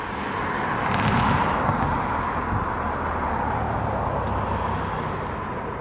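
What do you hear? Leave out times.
Jet airliner passing by.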